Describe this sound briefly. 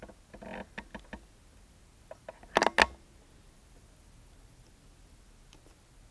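Handling noise from fitting a clear plastic cover on an ABS ring over a small oscilloscope's tube and working a hand near it.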